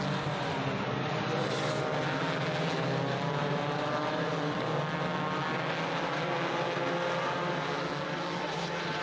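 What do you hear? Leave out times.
A field of U-car class dirt-track race cars racing, their engines running together in a steady drone.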